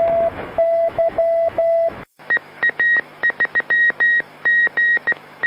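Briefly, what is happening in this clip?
Two Morse code radio signals in turn. First, shortwave Morse: a low tone keyed in dots and dashes over a hiss of static.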